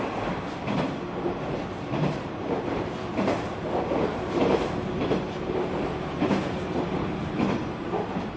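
Running noise inside a KiHa 120 diesel railcar: a steady diesel drone under the rumble of the wheels, with uneven knocks as the wheels pass over rail joints.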